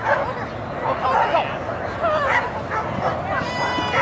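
Small dogs yipping and barking in quick, high-pitched calls, mixed with people's voices.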